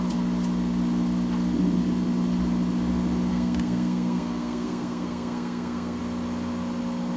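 A steady low electrical or mechanical hum made of several held pitches, with a few faint ticks over it.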